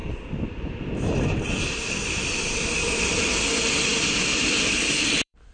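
Two coupled ČD Cargo class 372 electric locomotives running light past at speed: a heavy rumble of wheels on rail with a strong steady hiss that builds about a second in. The sound cuts off abruptly about five seconds in, leaving much quieter outdoor background.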